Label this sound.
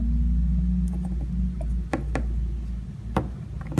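toy figurine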